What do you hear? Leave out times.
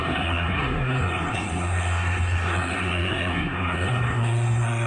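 Shop vac motor running steadily on a homemade upholstery extractor.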